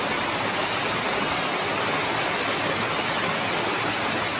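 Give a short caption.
Floodwater gushing out through a doorway and over the step in a heavy torrent.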